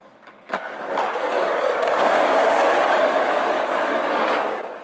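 Skateboard on a sloped concrete bank: a single sharp clack about three quarters of a second in, then a steady rough noise of the wheels and trucks that builds, runs loud for a few seconds and fades out just before the end.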